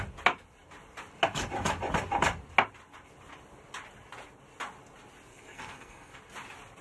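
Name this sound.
hand tool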